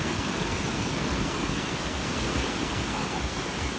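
Ocean surf breaking on a sandy beach, a steady wash of noise.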